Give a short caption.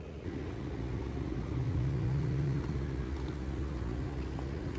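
Outdoor urban ambience: a steady low rumble of road traffic with a faint continuous hum.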